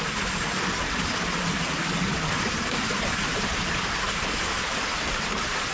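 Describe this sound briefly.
Steady outdoor rushing noise.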